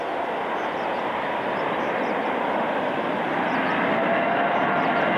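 Airbus A380 on final approach, its four turbofan engines making a steady rushing jet noise that grows louder as the aircraft nears. A faint engine whine rises out of it about four seconds in.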